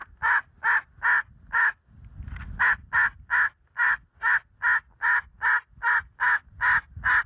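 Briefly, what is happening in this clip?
White cockatoo barking like a dog.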